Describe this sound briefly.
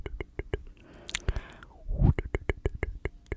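Tongue clicks and wet mouth sounds right at a microphone: quick runs of sharp clicks, with two louder, deeper pops.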